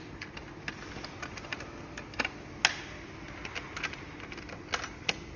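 Irregular light clicks and taps, roughly one a second, over a steady low hum.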